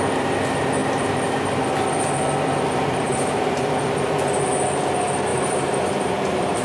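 Inside a MAN NL323F A22 single-deck city bus moving at low speed: its rear-mounted six-cylinder diesel and the road noise make a steady drone, with a faint whine that drops slightly in pitch.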